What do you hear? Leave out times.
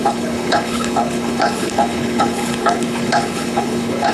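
Tap handle and 5/16-18 tap being turned back out of a threaded hole in the cast-aluminium diffuser housing.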